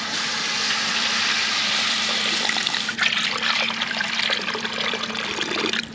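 Water poured from a steel bowl in a steady stream into a wide metal kadai of simmering masala, splashing into the liquid as the cooking water for the rice is added. The pouring turns splashier and more uneven about two and a half seconds in.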